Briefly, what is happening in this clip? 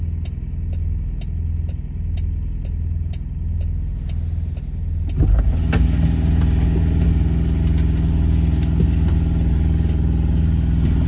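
Truck engine idling, heard from inside the cab.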